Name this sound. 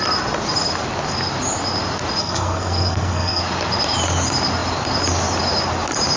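insect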